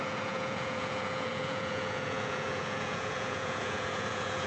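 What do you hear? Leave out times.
Maxxi Bimo 110 Plus rice combine harvester running steadily as it cuts and threshes standing rice: an even machine noise with a steady tone through it.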